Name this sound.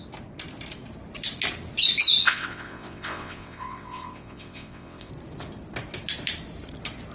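lovebird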